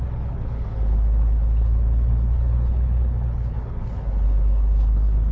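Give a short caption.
MAN TGX semi-truck driving, its diesel engine and road noise making a deep steady drone that steps up and down in level several times.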